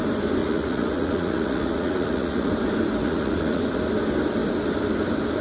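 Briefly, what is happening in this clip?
Home HVAC air handler's blower running on its high-speed tap: a steady, unbroken rush of air and motor hum. The owner says he cannot turn the airflow any higher and still has an airflow problem.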